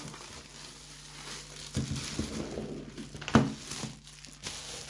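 Clear plastic shrink-wrap being pulled off a cardboard game box and crumpled in the hand: continuous crinkling and crackling, with a sharp snap about two seconds in and a louder one about three and a half seconds in.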